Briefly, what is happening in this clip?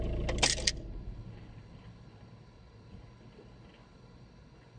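Rustling and clicking of handling for the first part.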